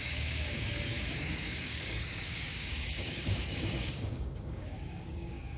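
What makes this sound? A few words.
hiss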